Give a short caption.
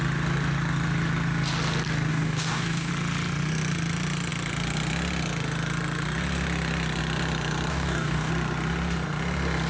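KXD 125 cc ATV's single-cylinder four-stroke engine running steadily as the quad climbs a dusty forest trail, slowly fading as it pulls away.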